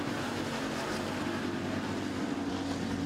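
Several dirt-track street stock race cars running at racing speed: a steady drone of engines, with a man's voice coming in near the end.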